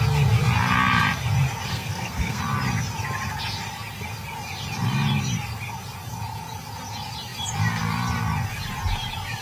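African buffalo lowing: four or five low calls, each rising and falling in pitch, a few seconds apart. Faint bird chirps sound above them.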